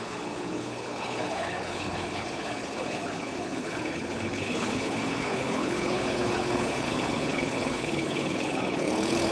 Santiago de Cuba, calle Carniceria, street life
street sounds in the afternoon, street vendors with handcarts, wheels made of ball bearings